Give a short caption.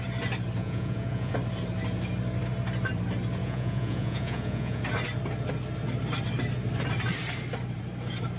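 New Holland T7040 tractor engine running steadily at a crawl, with irregular metallic clanks and rattles from the rear hose reel frame as it pays out the umbilical slurry pipe.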